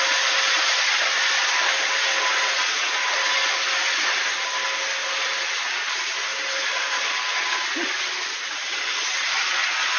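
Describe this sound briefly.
iRobot Roomba 605 robot vacuum running over a hard floor, sweeping up scattered cereal. Its motor and brushes make a steady whir with a faint steady whine in it, swelling and fading as the robot moves about.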